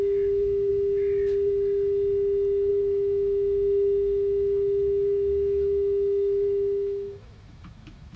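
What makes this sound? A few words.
telephone tone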